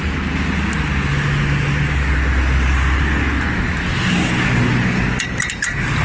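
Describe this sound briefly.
Road traffic.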